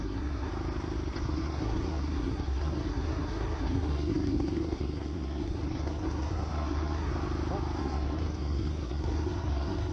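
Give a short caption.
Sport motorcycle engine running at steady, moderate revs with wind noise.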